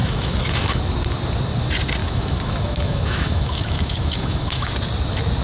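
Metal kitchen tongs clicking and handling fried catfish fillets onto bread on paper plates: scattered light clicks and soft food-handling sounds, with one sharper click about four and a half seconds in. A steady high thin tone and a low rumble run underneath.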